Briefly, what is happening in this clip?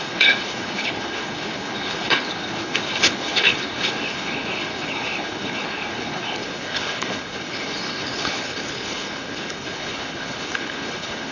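Steady patter of rainwater dripping from the trees after a downpour.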